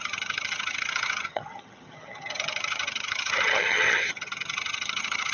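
Brass movement of a Dutch Sallander 8-day wall clock running while held in the hand, its escapement giving a fast, rattling tick that breaks off for about a second partway through. The repairer suspects it is running a little too fast.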